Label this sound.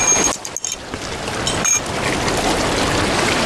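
fishing bell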